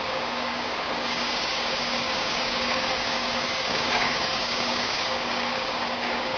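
VFS7300A vertical powder packaging machine running: a steady hiss with a low hum that cuts in and out in an even rhythm.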